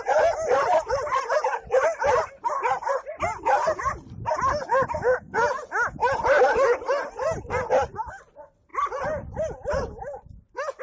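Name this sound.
dog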